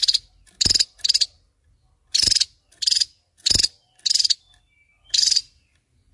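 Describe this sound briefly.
Javan tesia calling hard.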